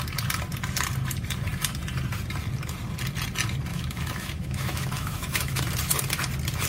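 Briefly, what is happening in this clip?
Brown origami paper rustling and crinkling as hands fold and collapse a many-pleated model: a faint, continuous crackle, with a low steady hum underneath.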